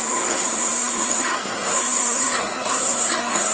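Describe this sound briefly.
Milling machine spindle running with a twist drill cutting into a metal plate.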